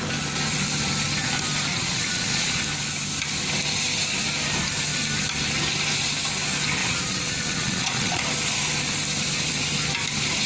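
Beef frying in hot oil in an aluminium pot, sizzling steadily while a spatula stirs the pieces around.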